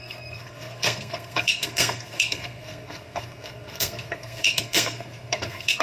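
Screwdriver and wire ends clicking and tapping against the metal screw terminals of a UPS/inverter as wires are fastened in. The sharp clicks come irregularly, with a quick cluster near the end, over a low steady hum.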